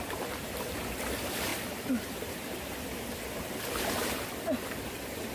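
Mountain stream running steadily over rocks, with water poured from a plastic dipper splashing into it twice, about one and a half seconds in and again about four seconds in.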